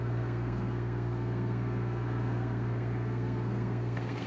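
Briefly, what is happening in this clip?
Semi truck's diesel engine running steadily, a constant low drone with no change in pitch.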